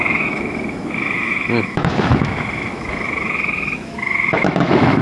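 Frogs calling in repeated short, pulsed trills that overlap one another. Distant firework bursts go off as sharp reports, a pair about two seconds in and a cluster of three near the end; these are the loudest moments.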